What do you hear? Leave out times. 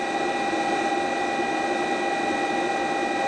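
Inverter cooling fan running steadily while the inverter carries a 250-watt battery load: an even whir with several steady whining tones over it.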